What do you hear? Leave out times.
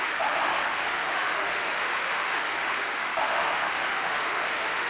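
A large theatre audience applauding.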